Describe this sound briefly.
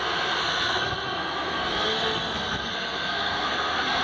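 Twin-engine turboprop plane taxiing after landing.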